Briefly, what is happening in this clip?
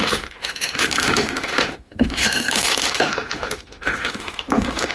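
Slime mixed with beads, charms and glitter being squished, stretched and folded by hand, with irregular sticky crackling and a few sharp clicks.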